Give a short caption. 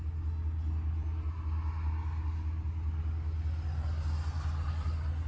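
An engine running steadily: a constant low rumble.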